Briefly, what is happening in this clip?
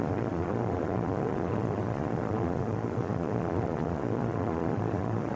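A steady rushing outdoor noise with no distinct events.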